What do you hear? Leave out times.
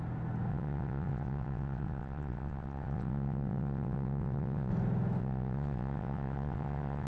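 Ford Mustang cruising on a highway, heard from inside the cabin: a steady engine drone over tyre and road noise.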